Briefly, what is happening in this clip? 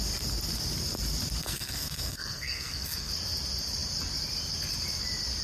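A steady, high-pitched insect chorus drones throughout.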